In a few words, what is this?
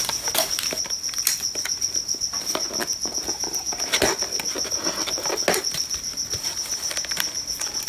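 card pack wrapper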